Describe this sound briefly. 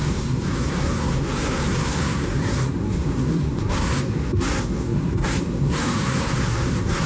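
Stiff scrub brush on carpet.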